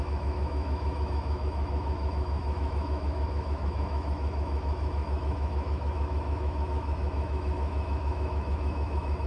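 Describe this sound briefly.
Electrolux W75MP washer-extractor spinning at high speed in its final extraction: a steady low hum with a fast, even throb and a thin steady whine above it.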